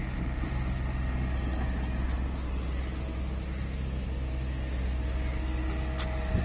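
JCB excavator's diesel engine running steadily, with a few light knocks near the end.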